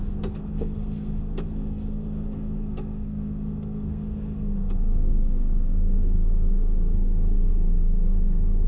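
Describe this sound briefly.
Volvo truck's diesel engine running on the road.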